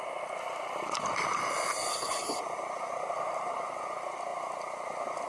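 Underwater sound picked up through a diver's camera: a steady hiss, with one hissing scuba-regulator breath starting with a click about a second in and lasting about a second and a half.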